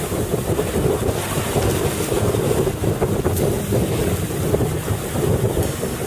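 Wind buffeting the microphone over water rushing along the hull of a Sadler 34 sailing yacht under sail: a steady, rough rush with no engine.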